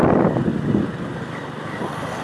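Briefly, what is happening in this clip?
Motorcycle in motion.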